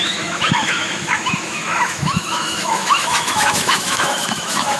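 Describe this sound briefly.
Dogs at play: scattered faint scuffles and brief, short dog sounds.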